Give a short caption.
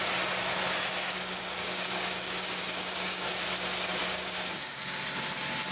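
Concrete pump truck's engine running steadily while concrete is pumped through the hose into the foundation formwork.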